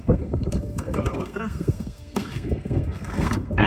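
A live tilapia being handled: rustling in dry grass and scattered knocks and clicks as the fish is picked up and pushed into a plastic bucket, with a brief sudden flurry near the end. A voice is heard briefly.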